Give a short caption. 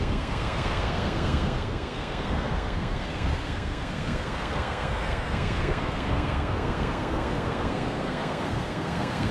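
Sea surf breaking and washing over shoreline rocks in a steady rush, with wind buffeting the microphone in a low rumble.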